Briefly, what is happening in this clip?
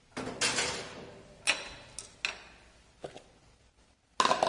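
Metal clinks and knocks of an espresso machine's portafilter and its steel filter basket being handled against the stainless drip-tray grate: about ten sharp, ringing strikes.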